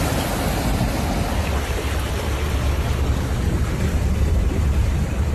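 Steady rushing noise of rain and water heard inside a moving car on a flooded road, over a low engine and road rumble.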